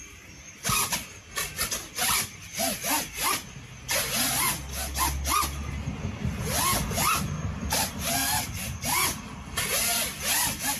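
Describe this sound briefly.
FPV quadcopter's brushless motors revving in short bursts as it lifts off and hovers, each throttle blip a quick rising-and-falling whine.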